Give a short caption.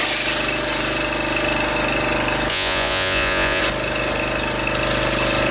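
Pressure washer running: a steady pump hum with the hiss of the water spray on a car being snow-foamed and rinsed. The level jumps abruptly a few times.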